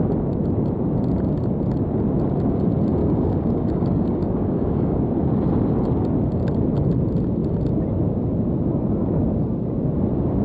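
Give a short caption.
Wind rushing and buffeting over a GoPro's microphone in flight under a tandem paraglider: a loud, steady rumbling noise with no engine.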